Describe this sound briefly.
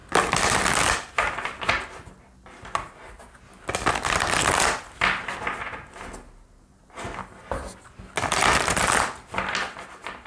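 A deck of tarot cards being shuffled by hand.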